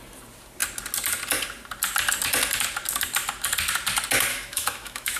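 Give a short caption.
Typing on a computer keyboard: runs of quick keystrokes broken by short pauses.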